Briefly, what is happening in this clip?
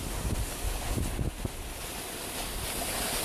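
Wind buffeting the microphone and the steady rushing hiss of a snowboard sliding over snow while riding downhill.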